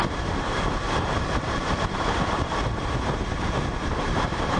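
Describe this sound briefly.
Sport motorcycle riding at a steady pace: wind rushing over the bike-mounted camera's microphone, with the engine running underneath.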